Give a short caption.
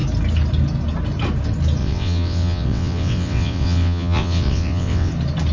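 Garlic frying gently in oil in a frying pan.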